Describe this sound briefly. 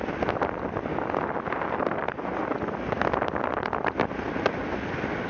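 Wind buffeting the microphone of a camera riding on a moving velomobile.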